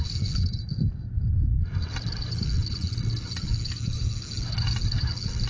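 Crickets trilling steadily in one high, even tone. Under it are a low rumble and a few small knocks from a fishing rod and reel being handled close to the microphone.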